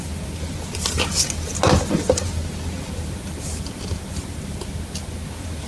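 Hollow plastic treat ball being nosed and rolled over sand by a tenrec, giving light scraping and clicks. There is one sharp plastic knock just before two seconds in.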